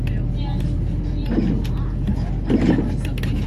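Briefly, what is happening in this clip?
Inside a MAZ-203 city bus under way: a low, steady engine and road drone.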